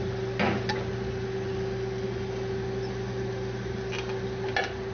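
Steady hum of a running microwave oven that stops at a sharp click near the end, with a few scattered clicks from a hand-crank can opener being worked onto a can.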